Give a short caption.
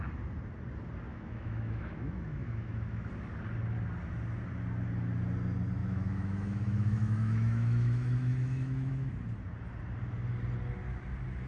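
Propeller aircraft engines droning overhead, with stacked engine tones whose pitch slowly glides as aircraft pass.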